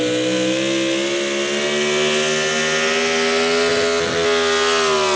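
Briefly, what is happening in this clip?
Pro Stock 4x4 pulling truck engines at high revs under load, dragging the weight sled. The first engine's pitch wavers.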